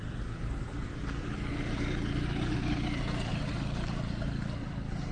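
A motor vehicle passing close by on a dirt road: its engine and tyre noise swell to a peak about two and a half seconds in, then fade.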